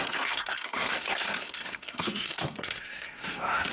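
A rapid clatter of crashing, breaking impacts, like things smashing.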